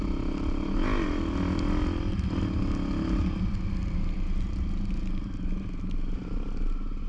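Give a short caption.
Motorcycle engine running steadily while riding along a rough dirt road.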